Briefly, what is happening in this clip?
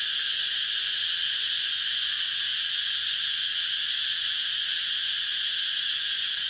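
Steady, high-pitched chorus of insects droning without a break.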